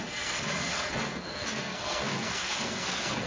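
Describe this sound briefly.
Union Pacific 844, a 4-8-4 steam locomotive, pulling out with its train and passing close by: a constant hiss of steam over the exhaust beats.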